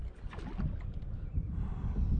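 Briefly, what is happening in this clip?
Wind buffeting the microphone, with scattered clicks and knocks while a hooked bass is reeled in to a kayak.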